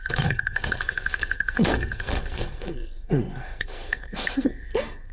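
Crickets trilling fast and steady, while a man asleep snores and snorts: one loud snort falling in pitch about one and a half seconds in, then two weaker ones.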